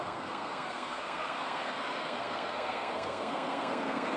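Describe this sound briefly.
CFM56 jet engines of an Airbus A320 running at high power as it rolls along the runway for takeoff: a loud, steady roar that swells and eases several times.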